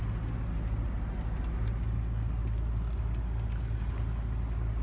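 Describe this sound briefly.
Steady low drone of a lorry's diesel engine and road noise heard from inside the cab as the truck moves slowly in traffic.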